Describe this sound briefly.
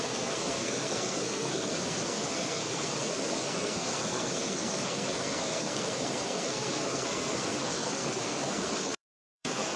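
Shallow rocky stream running steadily over stones, an even rush of flowing water.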